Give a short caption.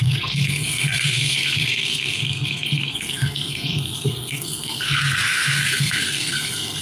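Besan-and-semolina-coated pomfret pieces sizzling in hot oil in a flat pan, with light spatula knocks against the pan.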